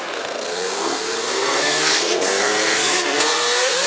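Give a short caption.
Tuned two-stroke moped engines revving hard, their pitch sweeping up and down over and over, with several bikes overlapping.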